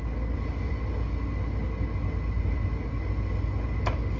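Steady low background rumble with a faint hum, and two light clicks near the end.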